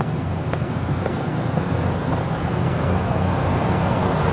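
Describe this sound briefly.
Articulated light rail car running over junction trackwork.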